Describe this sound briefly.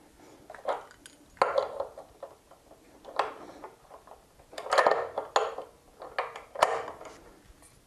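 Socket ratchet wrench clicking in short bursts as an axle nut is tightened, with metal tool clinks in between.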